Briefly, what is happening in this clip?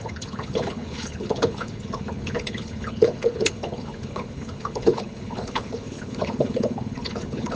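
Small waves lapping against the hull of a small fishing boat: an irregular run of short wet slaps over a steady hiss.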